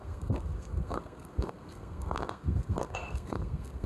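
Close-miked biting and crunching of a hard food in the mouth, right against a lavalier microphone: a string of irregular sharp crunches and clicks.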